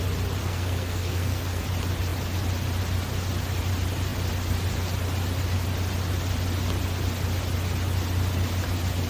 Soundscapes > Nature
Two forest birds intercommunicate Dalstorp part 2
Two forest birds intercommunicate from a distance close to a motorway on a hot humid summer afternoon just outside Dalstorp Sweden. Original field-recording.
field-recording, summer, Scandinavia, dove, log-cabin, birds, spring, nature, Sweden, wilderness, backwoods, jungle, woodlands, afternoon, forest